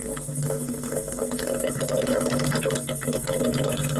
fountain, water, Auvergne, Puy-de-dôme, night, insects
Saint-Pierre-la-Bourlhonne, France, 17 August